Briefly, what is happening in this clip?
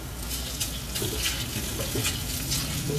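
Food frying in a pan while it is stirred.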